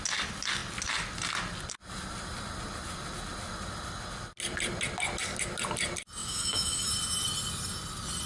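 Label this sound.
pepper mill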